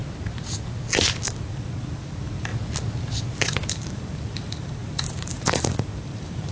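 Budgerigar pecking at and biting a mealworm on a hard floor: faint, scattered beak clicks and taps, with two sharper clicks, one about half a second in and one a little before the end.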